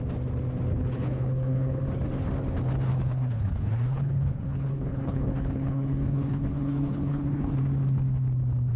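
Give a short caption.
Yamaha MT-09's three-cylinder engine running steadily at cruising speed, with wind rush over the microphone.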